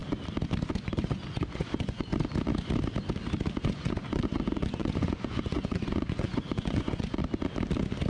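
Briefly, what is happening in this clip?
Ground-fired fireworks going off in a dense barrage: a continuous, rapid crackling and popping of many small bangs.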